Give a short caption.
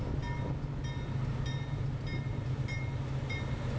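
Diesel-electric freight locomotives running under power as they pass at close range, their engines making a steady, loud low drone while pulling a loaded train away.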